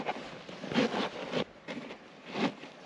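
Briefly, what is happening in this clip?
Hands working a motorcycle dry-bag pannier and its nylon straps: irregular rustling and scraping of the bag and webbing, with a few sharp clicks.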